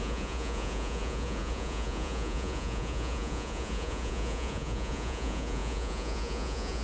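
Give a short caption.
A big river boat's engine running steadily and loudly under way, a deep even drone, with water rushing along the hull.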